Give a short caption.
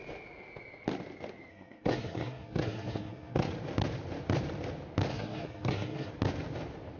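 Daytime fireworks display: whistling shells, their whistles falling in pitch and overlapping one another, cut through by sharp bangs.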